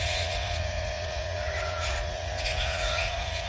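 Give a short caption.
Dr. Pen electric microneedling pen running with a faint, steady buzz as its motor drives the needle cartridge against the skin of the face.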